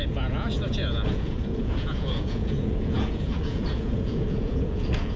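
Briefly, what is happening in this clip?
Cabin noise of a Malaxa diesel railcar running at speed: a loud, steady rumble of engine and wheels with clicks from the rail joints and a steady engine drone beneath.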